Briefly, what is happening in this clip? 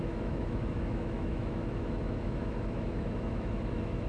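Scania R truck's diesel engine running steadily with the power take-off driving the hydraulic pump while the truck-mounted loader crane is raised and extended, a continuous hum with a steady whine.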